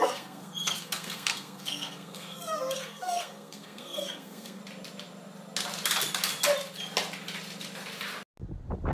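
A dog whining in repeated short, falling whimpers over a steady low hum. Near the end the sound cuts to wind buffeting the microphone.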